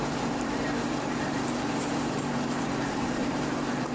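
Steady machine hum with an even hiss over it, holding level without change.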